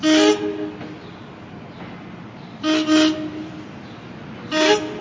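Horn of an NJ Transit Arrow III electric multiple-unit train sounding short toots as it approaches: one just after the start, two quick ones about three seconds in, and one more near the end.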